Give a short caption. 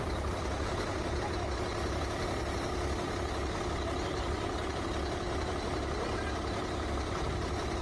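Heavy tipper truck's diesel engine idling steadily, with a deep, even running sound.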